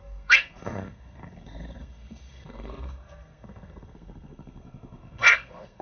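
Domestic cat growling low, broken by two sudden, loud hisses, one just under half a second in and one near the end.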